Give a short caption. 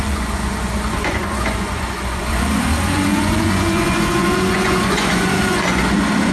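Komatsu FG20T-16 forklift engine running.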